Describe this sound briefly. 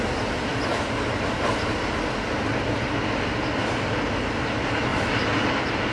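Freight train of tank wagons rolling away on the rails: a steady rumble of wheels on track.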